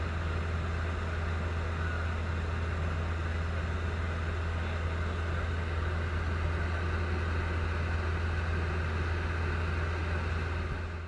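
Robin DR400 light aircraft's piston engine and propeller droning steadily in cruise flight, heard inside the cabin. The drone cuts off abruptly near the end, followed by a single sharp click.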